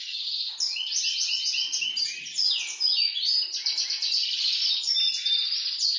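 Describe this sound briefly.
Caged songbirds singing: a continuous run of fast chirps, trills and short whistled glides, overlapping as if from more than one bird.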